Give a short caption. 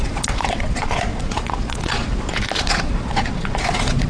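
Mixed-breed dog chewing and gnawing a frozen raw turkey steak: irregular wet crunching with a few sharp cracks as its teeth bite into the frozen meat.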